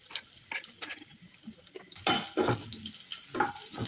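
A knife slicing a tomato against a steel plate, with small clicks. From about two seconds in, a metal spatula stirs and scrapes onions and garlic frying in a wok, in a run of louder, sharp scrapes.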